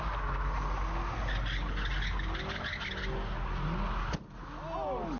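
A car drifting: tires screeching over engine noise. The sound cuts off abruptly about four seconds in, and a steady high beep starts right at the end.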